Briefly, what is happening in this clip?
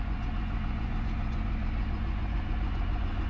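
The 12-valve Cummins diesel in a lifted Ford Excursion runs steadily as the truck moves.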